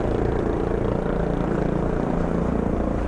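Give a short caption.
Motorcycle engine running at a steady low cruising speed, with road and wind noise.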